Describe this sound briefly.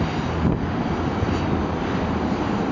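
A Boeing 737-800's CFM56-7B turbofan engines at takeoff thrust as the jet climbs away just after lift-off: a steady, deep rumble.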